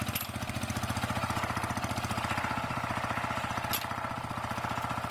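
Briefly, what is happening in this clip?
Small single-cylinder engine running steadily at idle.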